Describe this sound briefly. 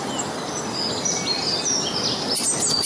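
Small songbirds chirping and calling, many short high notes and quick trills overlapping throughout.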